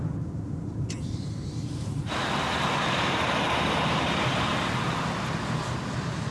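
A car's engine and road rumble heard from inside the cabin, with a single click about a second in. Then, a little over two seconds in, the sound jumps suddenly to louder engine and tyre noise of the car driving past outside, easing off toward the end.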